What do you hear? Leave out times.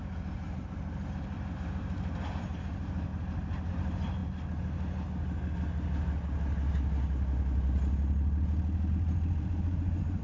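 Soviet-built M62 diesel locomotive's two-stroke V12 diesel engine running as it hauls a freight train of hopper wagons in. Its low, steady drone grows louder as the locomotive draws near and passes.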